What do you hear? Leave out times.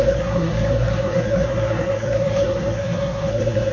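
JCB backhoe loader's diesel engine running, heard from inside the cab: a low steady hum with a steady high-pitched whine over it.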